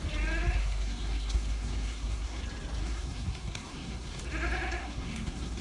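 A goat bleating twice, each a short wavering call, about four seconds apart, over the steady faint rush of a stream.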